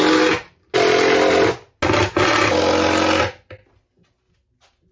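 Cordless drill driving screws to fasten handles onto a cabinet door, run at a steady speed in several short bursts of about a second each, then stopping.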